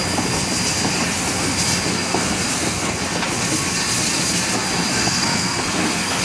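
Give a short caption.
Union Pacific 3985, a 4-6-6-4 Challenger steam locomotive, moving slowly along the track with a steady hiss of escaping steam.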